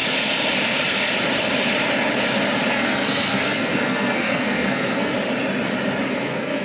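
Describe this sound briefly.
Diesel farm machinery at work in a corn field: a tractor engine pulling a loaded silage wagon away, its tone drifting slowly lower, over the steady running of a Claas Jaguar 970 forage harvester chopping corn silage.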